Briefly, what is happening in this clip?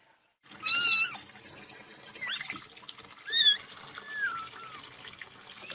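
A cat giving a few short, high-pitched, warbling meows over a steady hiss.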